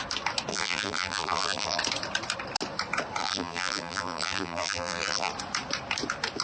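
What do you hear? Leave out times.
Scattered hand clapping from a few spectators.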